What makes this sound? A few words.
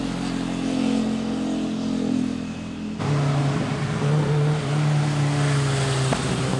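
motorcycle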